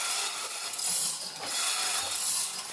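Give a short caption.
Hand-chain hoist being worked to lift a wooden boat hull: the chain rattles and the ratchet clicks in a steady run.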